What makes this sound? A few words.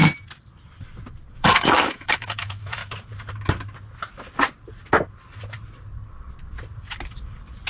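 lathe parts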